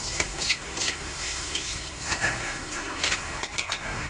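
Chow mein noodles sizzling in a wok over a high gas flame as the cook tosses and stirs them, with frequent sharp clanks and scrapes of metal against the wok.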